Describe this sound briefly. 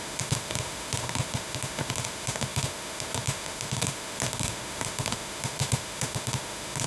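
Long natural fingernails tapping fast but lightly on the plastic lid of an Urban Decay Naked Smoky eyeshadow palette, in quick runs of sharp clicks, mixed with short, light scratches.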